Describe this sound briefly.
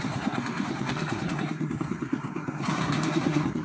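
Engine of a mobile rice-mill vehicle running with a fast, steady chugging pulse.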